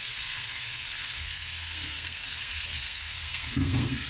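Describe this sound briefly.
Ground pork frying in hot oil in a metal wok.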